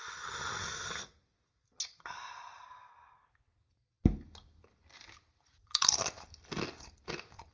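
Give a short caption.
Close-up desk sounds.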